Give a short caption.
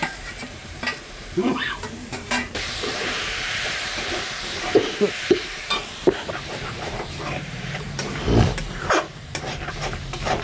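Spatula scraping and clicking against a pan while lote fish (Bombay duck) fries in oily spice paste, sizzling.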